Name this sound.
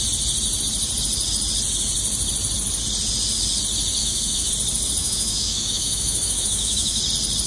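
insects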